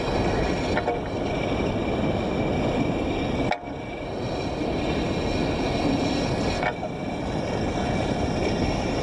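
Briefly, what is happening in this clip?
PCC streetcar running along the street, heard from the top of its trolley pole.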